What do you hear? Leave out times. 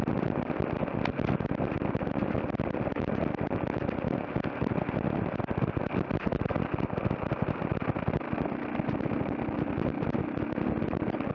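Off-road trail motorcycle running along a rough dirt track, its engine note mixed with a continuous rapid crackle and knocking from the bumpy ride.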